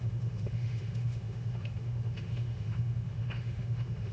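A person chewing a mouthful of food, with small faint wet clicks of the mouth, over a steady low hum.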